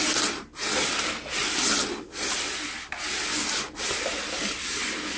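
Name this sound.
clothes iron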